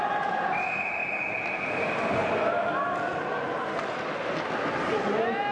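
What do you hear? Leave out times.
Shouts and calls of voices echoing around an ice hockey rink.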